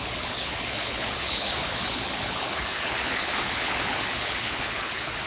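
Storm wind and blowing rain, a steady, even hiss.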